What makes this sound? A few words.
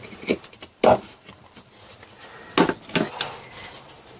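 wooden disc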